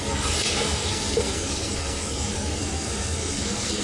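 Chopped tomatoes and onions sizzling in hot oil in a pot on a high gas flame, stirred with a silicone spatula, with a few light scrapes against the pot.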